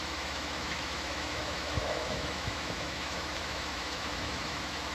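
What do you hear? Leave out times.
Steady hiss with a low electrical hum and a few faint clicks: the background noise of the dive's audio feed with nobody talking.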